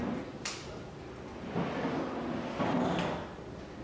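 Scissors cutting through black paper: stretches of papery scraping cuts, with a sharp snap of the blades about half a second in and another a little after three seconds.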